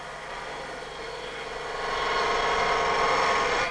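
Table saw's circular blade ripping a board of dry pine: a steady pitched running sound that grows louder about two seconds in as the blade cuts through the wood, then stops suddenly near the end.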